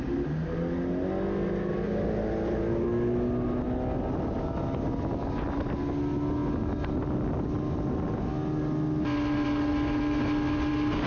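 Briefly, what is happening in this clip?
Chrysler 100 hp two-stroke outboard motor on a bass boat revving up.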